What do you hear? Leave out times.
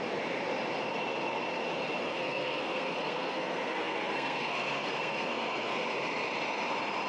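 Fighter jet engines running at taxi power.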